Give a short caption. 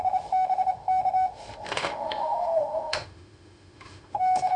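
Incoming Morse code (CW) heard through a ham radio receiver: a single-pitch tone keyed on and off in dots and dashes over band hiss.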